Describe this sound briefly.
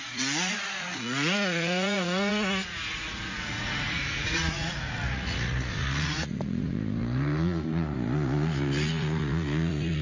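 Kawasaki KX85 two-stroke motocross bike riding around a dirt track, its engine revving up and dropping again and again as it accelerates and shifts.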